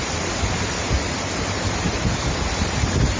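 Muddy floodwater of a swollen river rushing and churning in a steady wash of noise, with wind buffeting the microphone in low gusts near the end.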